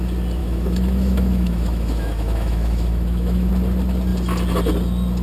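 Off-road Jeep's engine running steadily at low revs as it crawls over rock, with a short louder noise about four and a half seconds in.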